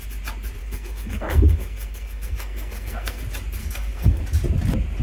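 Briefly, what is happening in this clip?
Kittens moving about at a plastic bowl on carpet: a fast run of faint ticking and rubbing.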